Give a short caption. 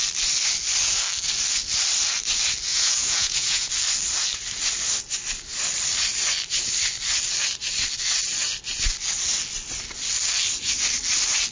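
Fingertips rubbing and crinkling right at the microphone.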